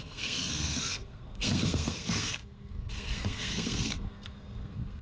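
Makita 18V cordless drill backing screws out of a stainless stanchion base, running in three short high-pitched bursts with pauses between.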